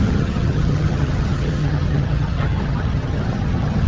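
Steady low rumble of vehicle engines in street traffic, with a faint hum held underneath.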